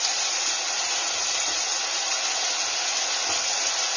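Slices of white bread frying in oil in a nonstick pan: a faint, steady sizzle.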